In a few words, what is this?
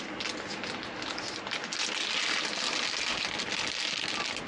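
plastic bag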